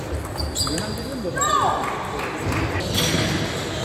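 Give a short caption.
Table tennis rallies in a large, echoing sports hall: the ball clicking off bats and table.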